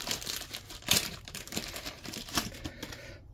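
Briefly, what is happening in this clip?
Crinkling and rustling of something being handled off to one side, broken by sharp clicks.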